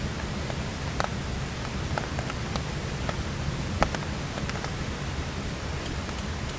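Rain falling: a steady hiss with scattered sharp ticks of single drops hitting surfaces at irregular moments, one louder tick about three and a half seconds in.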